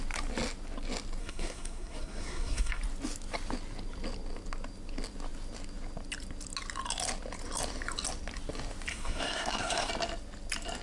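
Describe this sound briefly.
A person biting into and chewing crunchy chips close to the microphone, a continuous run of crisp crunches.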